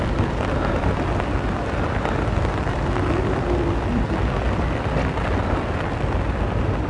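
Steady hiss of light rain falling on wet ground.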